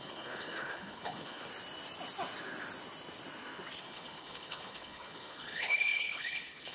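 Birds chirping in natural outdoor ambience, with many quick high-pitched notes repeating throughout and a brief clear whistled note about six seconds in.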